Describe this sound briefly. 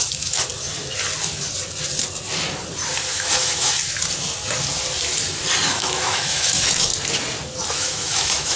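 Bare hands crushing and crumbling a damp sand-and-cement block in a metal tray: continuous gritty crunching and crackling.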